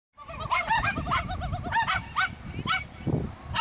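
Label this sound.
dog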